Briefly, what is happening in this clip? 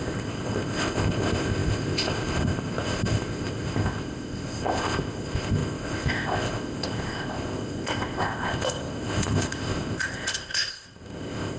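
Abene milling machine's drawbar being undone with a hand wrench at the top of the spindle: scattered metal clinks, clicks and scrapes of the wrench and drawbar nut.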